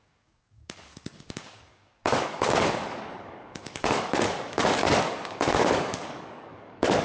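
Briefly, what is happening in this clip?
Consumer battery fireworks (cakes) firing.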